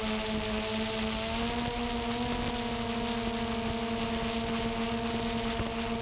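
Xiro Explorer G quadcopter's motors and propellers humming steadily as it hovers, with a whirring haze under the hum; the pitch steps up slightly about one and a half seconds in.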